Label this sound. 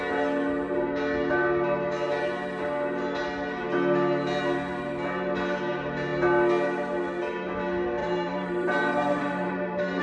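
church bell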